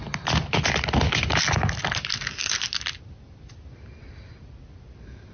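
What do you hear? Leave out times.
Small clear plastic storage pods clattering and clicking against each other and the organizer tray as a strip of them is pulled out and handled, with the small charms inside rattling.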